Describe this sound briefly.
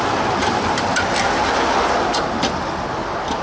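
Hand tools clinking on metal and a socket ratchet clicking as the intake manifold bolts are run down.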